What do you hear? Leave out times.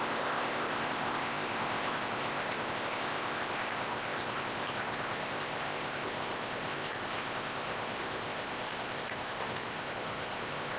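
Steady rain falling on jungle foliage, an even hiss with scattered louder drops landing close by at irregular moments.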